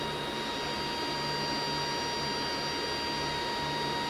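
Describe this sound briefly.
Aircraft engines running steadily, heard from inside a cargo aircraft's hold with the rear ramp open.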